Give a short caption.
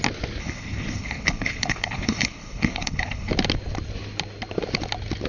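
Skis sliding and chattering over tracked, chopped-up snow: irregular scrapes and sharp clacks.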